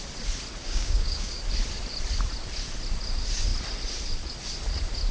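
Insects chirping in a steady, rapidly pulsing high trill, over a low uneven rumble.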